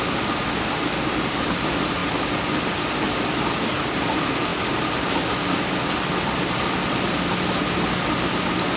Sound effects > Natural elements and explosions
Recording of a late night rain shower from my condo's deck. The beginning has light rain hitting the deck and nearby trees. Some sounds of water dripping in a nearby gutter can also be heard. The rain does eventually intensify so the sounds are just rain hitting the deck and the trees. Recorded with a Zoom H6 Essential Edited in AVS Audio Editor software.